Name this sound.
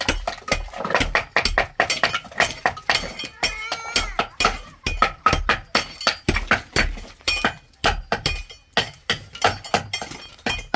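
trowel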